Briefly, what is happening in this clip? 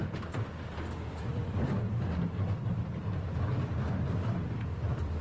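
Skid steer loader's diesel engine running as it works in the yard, with knocks and clanks throughout.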